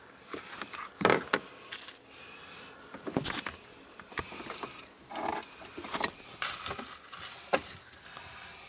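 Hands working a wire connector and multimeter test leads among the wiring at a refrigerator's evaporator coil. Irregular clicks, rustles and small knocks, with a few sharper snaps scattered through.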